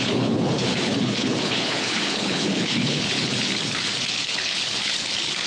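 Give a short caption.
Steady rain falling.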